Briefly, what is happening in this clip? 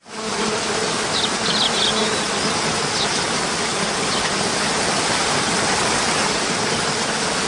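Steady rush of water from a waterfall cascade, with a low steady buzz and a few short bird chirps.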